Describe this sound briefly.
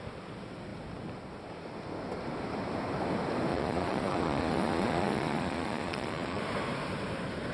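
Ocean surf breaking and washing up a sandy beach.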